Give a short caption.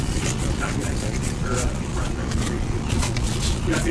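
Trading cards being handled and flipped through a stack by hand: light rustles and small card ticks.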